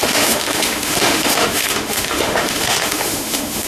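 Large paper flour sack crinkling and rustling as flour pours from it into a plastic tub, with a few sharper crackles from the paper.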